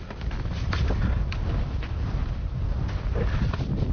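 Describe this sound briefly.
Wind buffeting a skier's camera microphone during a descent.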